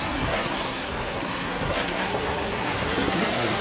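Small surf waves washing and foaming over the shallows, with wind buffeting the microphone.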